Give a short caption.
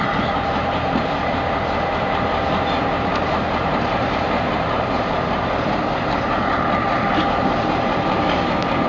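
V8 EMD 645 two-stroke diesel engine of a DBR class locomotive running steadily as the locomotive moves slowly along the track.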